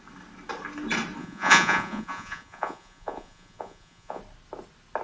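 A heavy wooden door scraping open, then regular footsteps at about two a second, heard through a television's speaker.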